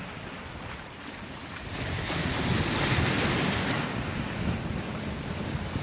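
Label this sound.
ocean waves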